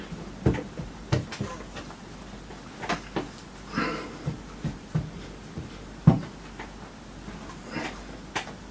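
Hands pressing and patting a cloth wrapped around a washed bird on a wooden worktable, blotting water from the feathers: soft, irregular thumps with faint rustles of fabric.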